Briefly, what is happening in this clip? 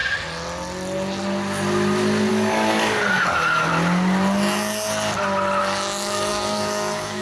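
Small hatchback's engine revving hard and held high while its tyres squeal and spin, the pitch dropping briefly and climbing again several times as the car spins donuts.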